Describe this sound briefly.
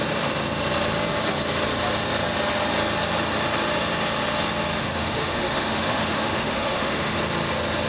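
Twin diesel engines of a 44-foot motor lifeboat running steadily under way, heard from inside the wheelhouse: an even, unbroken hum with a steady hiss over it.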